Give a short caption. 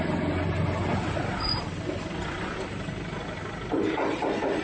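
Gas welding torch flame hissing steadily as a filler rod is melted onto the joint of a stand fan's pole and metal base, with a few sharp metallic clicks and knocks along the way.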